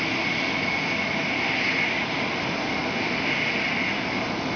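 Steady rushing noise inside the carriage of a Shinkansen bullet train running at speed, with a faint steady high whine.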